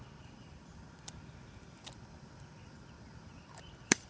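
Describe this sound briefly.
Scattered sharp clicks and knocks of camp cooking gear being handled: a wooden spoon against a steel canteen cup, a plastic container lid being taken off, vegetables going into the cup and a can being picked up, over a steady low background.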